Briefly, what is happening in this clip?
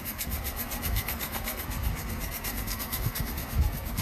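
A flexible carving-knife blade scraping in quick, even back-and-forth strokes on 220-grit sandpaper glued to a wooden strop paddle. The blade's back is being ground down to reshape a broken-off tip.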